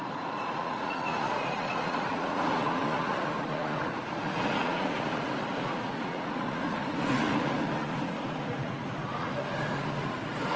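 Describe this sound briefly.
Steady background din of a crowded exhibition hall.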